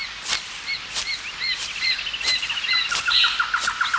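Birds chirping: one bird repeats short high chirps again and again, joined by a fast trill about three seconds in, with faint regular clicks.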